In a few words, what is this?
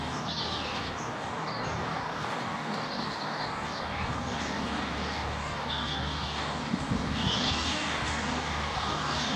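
steam train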